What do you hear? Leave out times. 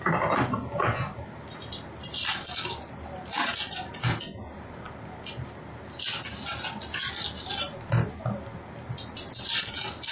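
Hockey card packs being opened and cards handled: irregular crinkling and rustling of foil pack wrappers and cards being shuffled.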